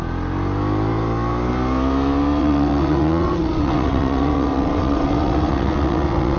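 Husqvarna Svartpilen 125's single-cylinder four-stroke engine accelerating hard, its pitch climbing through one gear, dropping with an upshift nearly three and a half seconds in, then rising again.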